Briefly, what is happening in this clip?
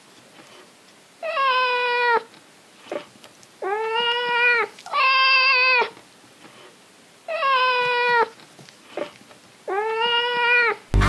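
A whippet howling.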